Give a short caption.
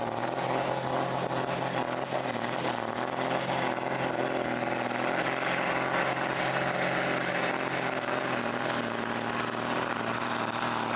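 Diesel engine of a pulling tractor running hard at full load as it drags a weight sled down the track, a loud, steady engine sound throughout.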